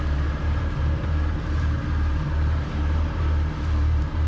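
A boat's motor runs steadily under way, with a deep rumble that pulses a little under twice a second. The sound cuts off suddenly near the end.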